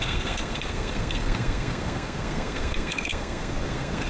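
Via ferrata lanyard carabiners clinking against each other and the steel safety cable, in short jingling bursts near the start and again about three seconds in, over a low steady rumble.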